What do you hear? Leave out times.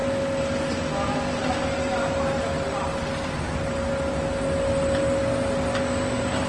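Mono-layer LDPE film blowing machine running: a steady industrial hum with a constant whine from the extruder's drive motor and belt drive.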